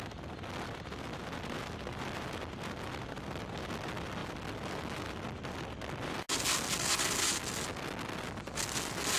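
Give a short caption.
Steady wind rush and road noise from a car driving at speed.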